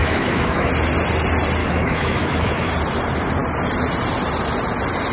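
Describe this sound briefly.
SEPTA Silverliner IV electric multiple-unit train passing: a steady rushing noise from wheels on rail, with a faint low hum underneath.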